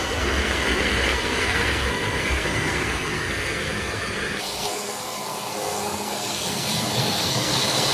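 Roborock S7 MaxV Ultra robot vacuum-mop running across a vinyl plank floor, a steady motor whir with a hiss. The sound changes abruptly a little under halfway through.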